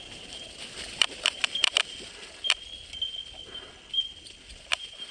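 Mountain bike clattering down a rough dirt trail: irregular sharp clacks as it hits bumps, over a thin, steady high tone.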